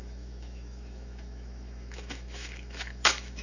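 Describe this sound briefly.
A steady low hum runs under faint ticks as chili powder is shaken from a glass spice jar over a frying pan.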